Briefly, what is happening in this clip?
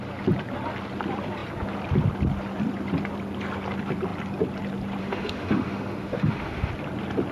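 Outdoor ambience on the water: wind on the microphone and water noise, with faint, indistinct voices.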